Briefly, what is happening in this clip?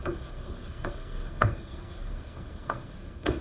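Metal clicks and knocks from a Munding radial arm drill press's handwheels and slides as they are cranked by hand to move the arm and drill head. The clicks come irregularly.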